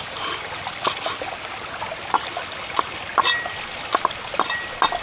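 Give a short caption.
Cleaver chopping winged beans on a wooden cutting board: a run of sharp, irregular knocks against faint steadily trickling water.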